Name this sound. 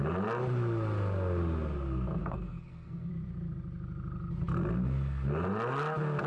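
car exhaust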